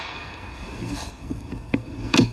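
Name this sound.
rifle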